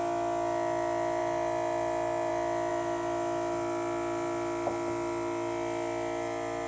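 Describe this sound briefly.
A small motor-driven insecticide sprayer running with a steady buzzing hum while residual insecticide is applied.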